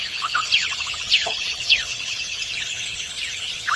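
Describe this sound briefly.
A busy chorus of many birds calling together: overlapping short, sharply falling whistles and chirps, with now and then a quick rattling call.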